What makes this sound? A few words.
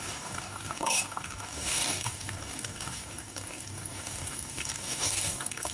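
pour-over coffee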